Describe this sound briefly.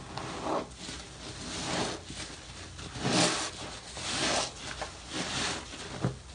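A foamy sponge lathered with mouthwash is squeezed and kneaded in a sink of sudsy water, squelching and crackling.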